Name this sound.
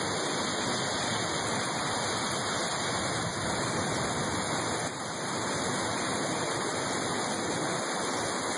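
rain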